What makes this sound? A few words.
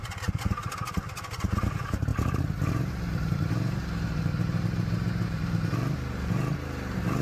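engine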